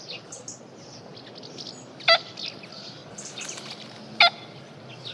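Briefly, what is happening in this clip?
Sheep bleating in several long, wavering calls.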